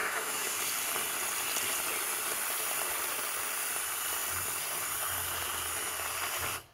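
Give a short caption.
Aerosol can of whipped cream spraying.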